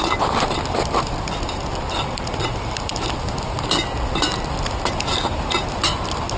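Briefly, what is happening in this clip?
Metal tongs and charcoal briquettes clinking, tapping and scraping against a cast-iron Dutch oven and its lid as the coals are moved about, in scattered irregular knocks with a few sharper ones.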